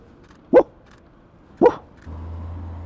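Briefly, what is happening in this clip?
A French bulldog puppy barking.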